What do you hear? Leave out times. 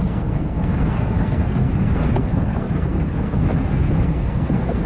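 A boat's engine running steadily with a low rumble, with wind buffeting the microphone.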